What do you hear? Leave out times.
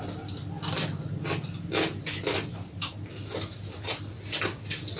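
Close-up eating sounds of two people eating chilli chicken and roti by hand: irregular chewing, lip-smacking and mouth clicks, over a faint steady low hum.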